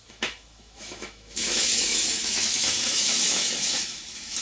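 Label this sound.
battery train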